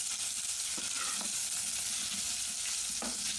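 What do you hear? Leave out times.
Beef pieces and sliced onions sizzling in an aluminium saucepan as they are stirred with a cooking spoon. The spoon scrapes and knocks against the pot several times.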